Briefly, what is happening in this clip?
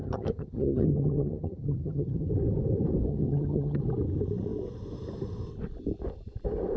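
Scuba diver's breathing heard underwater.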